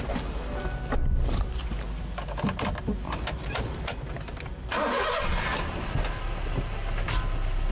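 A vehicle engine running with a steady low rumble, with scattered clicks and knocks and a short rushing burst of noise about five seconds in.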